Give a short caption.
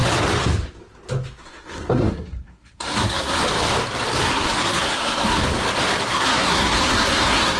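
Crumpled brown kraft packing paper rustling and crackling as it is pulled out of a large cardboard box.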